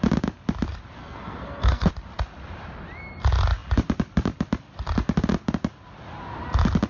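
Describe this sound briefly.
Fireworks going off in rapid volleys of sharp bangs and crackles.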